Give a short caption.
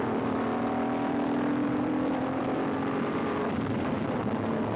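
Sports car engine running at high revs, its pitch climbing in long pulls broken by gear changes, with some tyre squeal.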